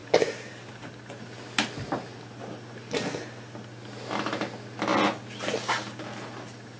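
Irregular scraping and rustling with a few sharp knocks, over a steady low hum.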